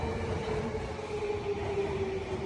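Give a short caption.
Subway train running into an underground station and slowing, its electric motor whine falling steadily in pitch over the rumble and noise of the wheels on the rails.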